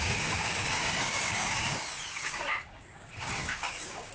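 Corded electric drill running at speed, boring into the flight case's plywood panel. About two seconds in the trigger is released and the motor whine falls as the drill winds down.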